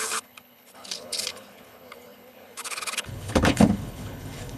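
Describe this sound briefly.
Cordless drill driving screws into a wooden planter box.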